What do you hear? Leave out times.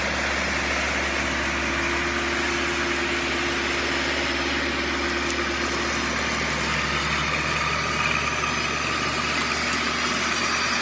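A small diesel garden tractor's engine runs steadily under load while it drives a rear-mounted flail mower shredding grass and weeds.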